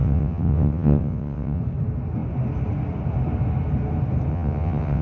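Running noise heard inside a CrossCountry HST passenger coach at speed: a steady low rumble of wheels on rail, with one sharp knock about a second in.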